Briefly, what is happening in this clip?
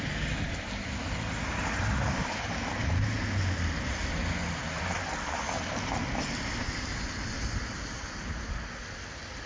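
Road traffic passing at a street tram crossing, with wind buffeting the microphone.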